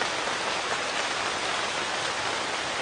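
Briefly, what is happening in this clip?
Light rain falling steadily: a soft, even patter with a few sharper drops here and there.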